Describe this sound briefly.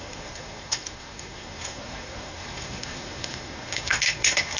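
Light clicks and taps of utensils against a bowl while raw egg and rice are mixed: a few scattered clicks.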